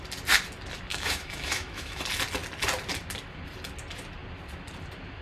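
Foil wrapper of a trading-card pack crinkling as it is torn open and the cards are pulled out: a run of sharp crackles that stops about three and a half seconds in.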